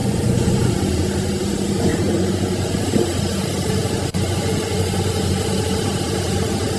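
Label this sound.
excavator engine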